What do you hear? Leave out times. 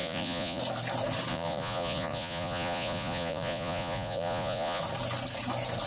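Water running steadily from a tap.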